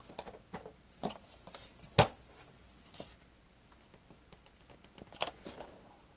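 Small clicks and taps of plastic parts being handled while fitting the wing struts between the foam wings of an E-Flite PT-17 model biplane, with one sharp, louder click about two seconds in and another later on.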